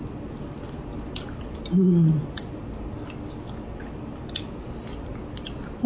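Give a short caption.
Close-miked chewing of fried flounder: wet mouth clicks and smacks scattered through.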